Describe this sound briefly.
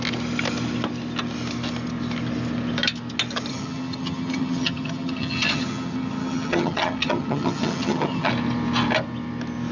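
Scattered clicks, knocks and rubbing from a metal LED floodlight being handled and positioned against a ladder and the eaves, over a steady low hum.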